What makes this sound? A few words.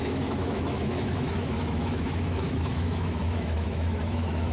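car engine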